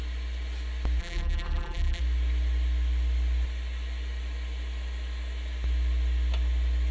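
Ninja indoor smart grill running on max heat: a steady low hum that alternately swells and eases every two seconds or so, with a faint click as each louder stretch begins.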